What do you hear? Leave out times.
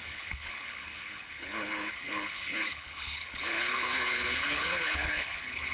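Dirt bike engine revving up and down over and over as it is ridden hard around a rough dirt track, with rushing wind noise and a few sharp knocks from bumps.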